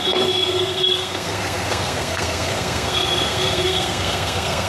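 Chicken pieces sizzling and bubbling in oil in a pan, with a few sharp pops and crackles in the first half; the bubbling is the water the chicken has released boiling off. A faint steady high tone sounds twice in the background.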